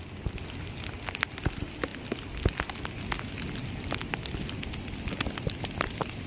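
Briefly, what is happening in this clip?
Rain falling: a steady hiss with sharp, irregular taps of drops landing close by.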